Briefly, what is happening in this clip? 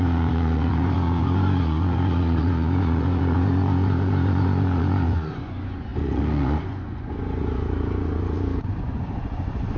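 ATV engine held at steady high revs in long pulls, with the throttle let off and picked up again several times, the pitch dropping each time it eases off.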